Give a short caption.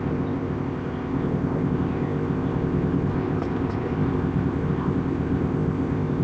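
Steady low rush of an Airbus A320-200's engines and airflow heard inside the passenger cabin at cruise.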